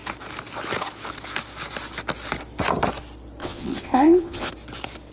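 Paper bills and envelopes rustling in hand, then clear plastic zipper pockets of a ring binder flipped and crinkling. A brief vocal sound about four seconds in.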